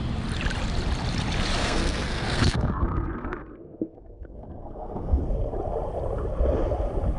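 Pool water splashing as a swimmer pushes off into front crawl, then the sound turns suddenly muffled about two and a half seconds in as the camera goes underwater: the swimmer's arm strokes, kicks and exhaled bubbles heard from below the surface.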